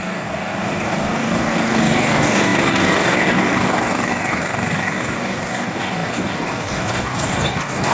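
Road traffic passing by: vehicle engines and tyre noise swell to a peak about two to three seconds in as a vehicle goes past, ease off, then surge briefly a few times near the end.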